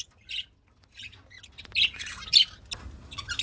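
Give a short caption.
Budgerigars chirping and chattering in quick, high notes.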